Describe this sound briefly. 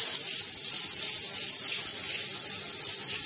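Water-cooled diamond core drill boring a core sample out of a concrete column: a steady, loud wet grinding hiss.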